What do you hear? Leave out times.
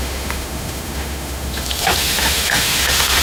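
Coca-Cola poured from a bottle over ice in foam cups.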